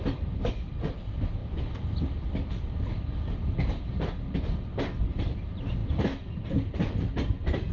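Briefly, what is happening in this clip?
A passenger train rolling, heard from on board. Its wheels clatter over rail joints and yard points in a dense, irregular run of clicks over a steady rumble.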